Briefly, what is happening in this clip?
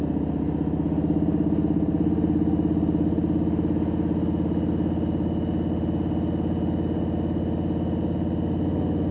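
2019 Harley-Davidson Street Bob's Milwaukee-Eight V-twin engine running steadily while riding, heard from the rider's helmet.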